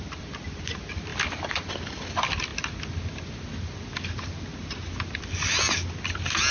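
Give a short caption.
Handling noise: scattered light clicks and taps of hands on a plastic RC model and phone.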